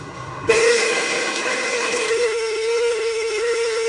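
Buick Century's heater/AC blower motor running and very noisy: a rush of air, then about a second in a loud, steady whistling squeal starts and holds. This is the noise of a failing blower motor, not debris in the fan, and the motor is being replaced for it.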